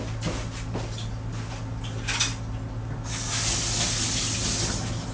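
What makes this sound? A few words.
water tap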